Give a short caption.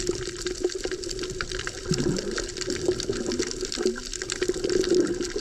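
Underwater sound picked up by a camera held below the surface while snorkeling over a reef: a continuous muffled rush of water with scattered low swooshes and bubbling, over a steady low hum.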